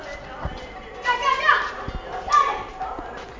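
Brief high-pitched voices calling out twice, with a couple of dull footstep thumps.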